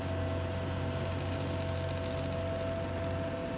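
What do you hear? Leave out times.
Engine of a FriendShip passenger boat running steadily under way.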